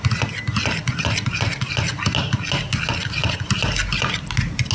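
A fork stirring beaten egg and chopped fish cake in a plastic bowl, its tines clicking against the bowl about three times a second over a soft wet swishing.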